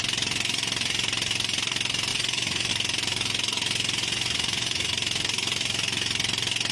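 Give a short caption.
Towing boat's engine running steadily at speed, under a loud steady rush of wind and water.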